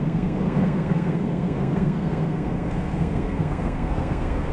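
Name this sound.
train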